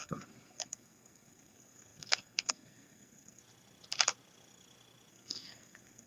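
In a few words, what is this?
clicks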